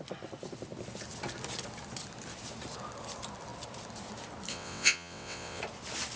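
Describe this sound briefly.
Socket wrench working bolts on a Honda GX160 engine.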